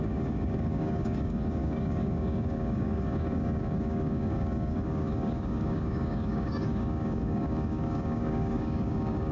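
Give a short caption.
Boeing 737-800's CFM56-7B turbofan engines running at low, steady thrust while the aircraft taxis, heard from inside the cabin: a constant low rumble with a steady whine of several fixed tones over it.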